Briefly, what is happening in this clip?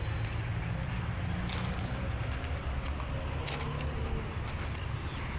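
Steady low rumble of an idling diesel engine at a railway station.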